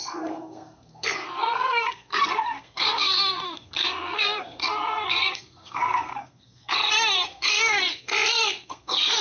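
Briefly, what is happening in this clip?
Miniature pinscher puppy growling and yapping in a rapid string of short, snarling bursts, the sound of an agitated, angry puppy.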